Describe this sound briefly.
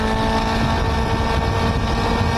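Onboard sound of a Formula Junior racing car's engine at full racing speed.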